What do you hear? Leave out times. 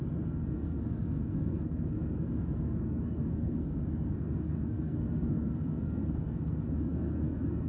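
Steady, loud drone of a Boeing 737's jet engines and rushing air, heard inside the cabin as the airliner climbs out after takeoff. It is deep and even, with a faint steady hum riding on top.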